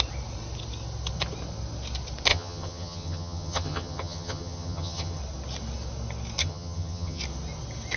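Scandinavian-ground blade of a Gerber Principle bushcraft knife shaving curls off a wooden stick to make a feather stick, each stroke giving a short sharp click, about ten in all, over a steady low hum.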